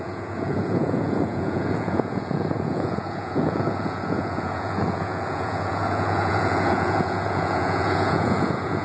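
Vehicles driving slowly on a gravel road: a steady low engine hum under tyre and road noise, with a hiss that swells from about five and a half to eight and a half seconds in.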